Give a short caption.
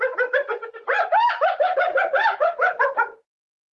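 Spotted hyenas giggling.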